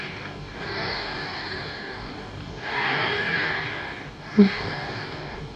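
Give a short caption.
A woman's slow, laboured, rasping breathing.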